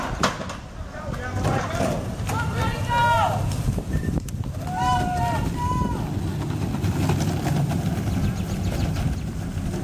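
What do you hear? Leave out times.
Soap box derby cars rolling on asphalt with a steady low rumble, after two sharp clacks and a stretch of spectators shouting and calling out.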